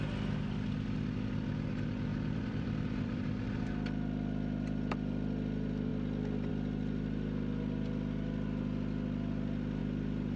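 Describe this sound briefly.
Sport bike engine running under way.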